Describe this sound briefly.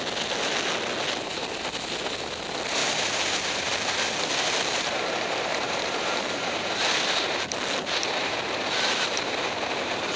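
Wind rushing over the microphone while gliding down under a parachute canopy, a steady rush that swells and eases in gusts with a few brief lulls.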